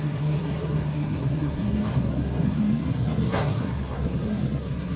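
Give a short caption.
Caterpillar 320C hydraulic excavator's diesel engine running under load, its pitch shifting as the hydraulics work, while the bucket smashes a concrete block wall. Repeated crashes and scraping of breaking concrete and rubble.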